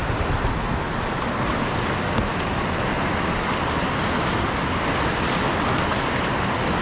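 Steady rush of whitewater rapids on a river running high, heard from a kayak on the water.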